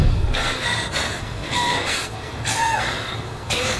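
A young man gasping for breath in several sharp, ragged breaths about once a second, some with a brief voiced catch. At the start, the tail of a deep rumbling boom fades out.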